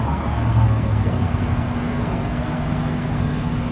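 Steady low vehicle engine hum with a constant drone, the rumble a little stronger in the first second or so.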